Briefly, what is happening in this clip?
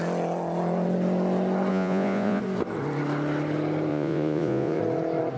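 Lancia Delta Integrale rally car's turbocharged four-cylinder engine accelerating hard past and away.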